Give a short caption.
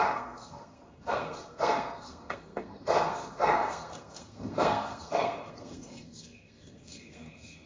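A dog barking repeatedly, the barks often coming in pairs.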